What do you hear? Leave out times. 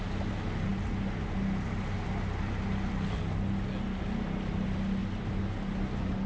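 Engine running at a steady speed, a continuous low hum.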